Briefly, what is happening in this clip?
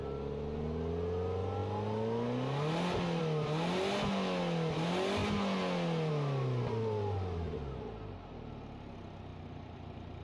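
Ford Fiesta engine heard through its stock exhaust at the tailpipe: it idles steadily.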